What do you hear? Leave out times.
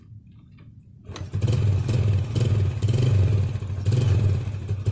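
Small underbone motorcycle being kick-started: a couple of knocks from the kick lever.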